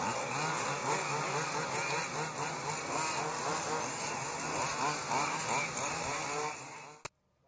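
Several quarter-scale RC cars' Zenoah 270RC two-stroke petrol engines buzzing as they race past, their pitches rising and falling as they rev. The sound cuts off abruptly with a click about six and a half seconds in.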